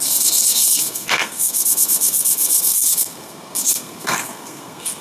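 Flat sanding stick rubbed quickly back and forth over the edge of a thin plastic model-kit part, thinning its trailing edge: a run of short rasping strokes for about three seconds. It stops, and a few light knocks follow as the part and stick are set down on the bench.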